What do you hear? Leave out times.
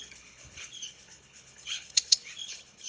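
Pet sooty-headed bulbul giving short, high chirps at intervals.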